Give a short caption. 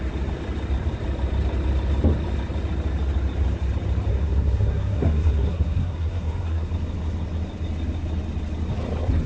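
Scania P truck's diesel engine idling steadily, a low rumble heard inside the cab, with a few faint knocks.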